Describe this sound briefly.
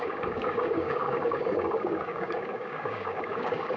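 Scuba divers breathing through regulators underwater: exhaled bubbles gurgling and bubbling in a steady muffled wash.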